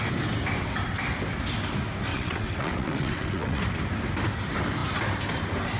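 Steady mechanical rumble of workshop machinery, with irregular clicks and knocks from parts and wires being handled, the sharpest about four and a half seconds in.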